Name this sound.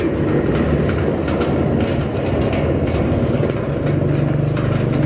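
vehicle engine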